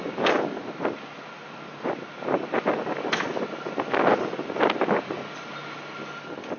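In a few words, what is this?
wind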